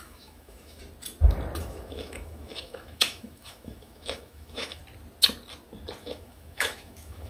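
Crunchy salad of lettuce, cucumber and radish chewed close to the microphone, with sharp crunches every second or two. About one and a half seconds in, a distant low boom with a short rumble, which the eater takes for a deer hunter's gunshot.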